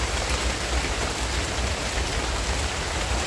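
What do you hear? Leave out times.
Steady rain falling on palm fronds and garden foliage: an even hiss with a low rumble underneath.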